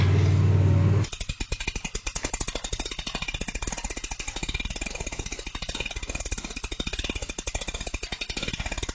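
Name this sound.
winch ratchet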